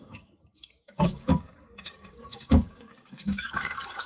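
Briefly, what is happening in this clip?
Tap water running into a stainless steel sink while raw beef cubes are rinsed by hand in a metal pot, with knocks and clatters of the pot.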